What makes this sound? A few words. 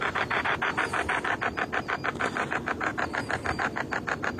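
ghost detector app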